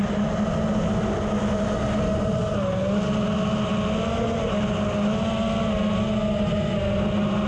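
Brushless motors of a 5-inch FPV racing quadcopter (AOKFLY RV2205 2500KV) spinning three-blade propellers in flight. The whine rises and falls in pitch as the throttle changes, over a steady lower hum and rushing air noise.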